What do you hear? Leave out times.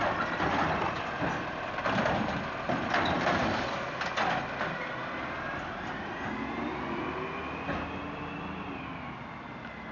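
Autocar ACX garbage truck with a DaDee Scorpion automated side-loader arm grabbing, lifting and dumping trash carts over its running engine: a long run of loud bangs and clatter as the carts are shaken out and set down.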